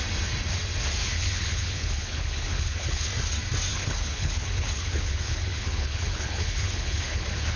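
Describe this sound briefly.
Open-top coal hopper cars of a freight train rolling past: a steady low rumble with occasional clicks from the wheels on the rails.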